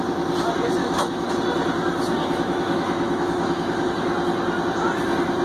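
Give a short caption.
Crown Supercoach Series 2 school bus engine idling while parked, a steady hum heard from inside the cabin.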